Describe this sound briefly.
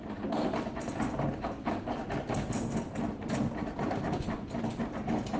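Metal TV wall-mount bracket being screwed onto the plastic back panel of a TV with a hand screwdriver: irregular clicking, scraping and rattling of screws and metal, with a few sharper knocks.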